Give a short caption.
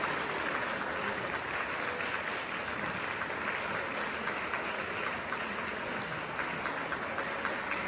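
Audience applauding steadily: a dense, even wash of clapping.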